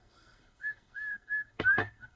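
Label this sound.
whistling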